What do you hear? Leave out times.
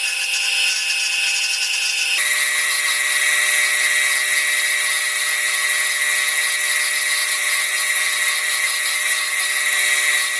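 Wood lathe, the tags name a JET JWL-1443, spinning a silverberry goblet stem while a hand-held chisel cuts fine shavings from it: a steady machine whine with a rubbing cut.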